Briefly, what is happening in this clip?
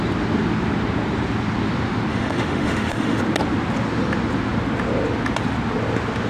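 About eight sharp smacks of a softball popping into a catcher's mitt, some in quick runs of two or three, over a steady hum of road traffic.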